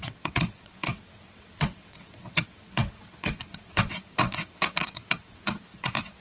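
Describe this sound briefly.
Steel tweezers scraping and tapping at the contacts on a Sony WM-FX811 cassette Walkman's circuit board.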